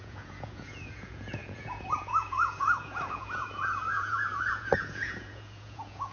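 Asian koel calling: a run of about a dozen short rising notes at about four a second, the series climbing in pitch as it goes, starting about one and a half seconds in. Other birds call faintly around it, and there is a single low thump near the end of the run.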